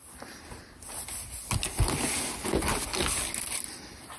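A few soft thumps and scuffs with light rustling, most of them between about two and three seconds in: a dog climbing down off a cardboard guitar box.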